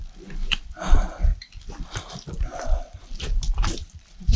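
Irregular rustling, scuffs and clicks of rain gear and backpacks being handled, with a few sharper knocks.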